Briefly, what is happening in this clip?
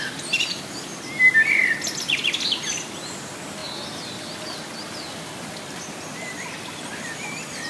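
Eurasian blackbird singing.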